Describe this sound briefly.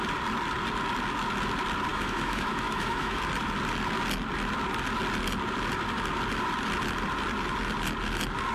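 Wind rushing over a bike-mounted camera's microphone and road-bike tyres humming on asphalt at about 49 km/h: a loud, steady rush, with a few short clicks.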